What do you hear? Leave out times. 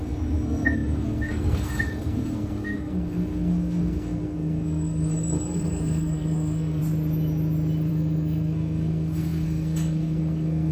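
Alexander Dennis Enviro 200 single-decker bus heard from inside the saloon.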